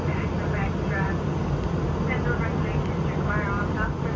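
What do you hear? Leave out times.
Steady cabin drone of a Boeing 717-200 in flight: its rear-mounted Rolls-Royce BR715 turbofans and the air rushing past, with indistinct passenger chatter underneath.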